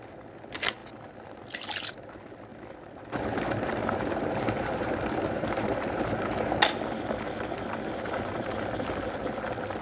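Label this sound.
water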